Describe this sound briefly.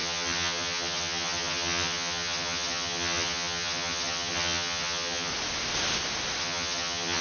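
Loud, steady static hiss filling the recording.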